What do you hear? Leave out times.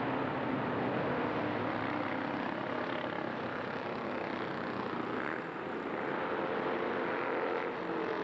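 Engines of historic racing cars and a motorcycle passing on a race track. Several overlapping engine notes rise and fall as each vehicle goes by, with no break.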